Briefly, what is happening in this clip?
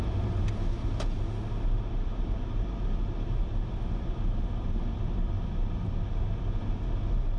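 Steady low rumble of a vehicle in motion, with a few faint clicks.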